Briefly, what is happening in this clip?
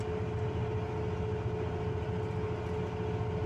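Diesel excavator engine and hydraulics running at a steady idle, with a constant drone and a strong steady whine.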